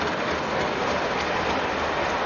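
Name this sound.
diesel locomotive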